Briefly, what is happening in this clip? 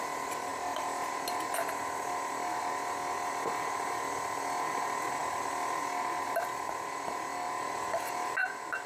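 KitchenAid Artisan stand mixer running on a low speed, its electric motor giving a steady whine as the beater works pumpkin batter while flour is added.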